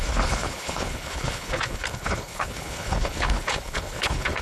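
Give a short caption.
Strong wind buffeting the microphone, a constant low rumble with irregular sharp crackles, over the rush of rough surf breaking on the shore.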